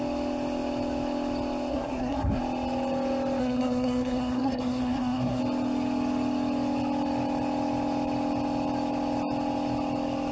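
Shop air compressor running with a steady hum, and one sharp knock about two and a half seconds in.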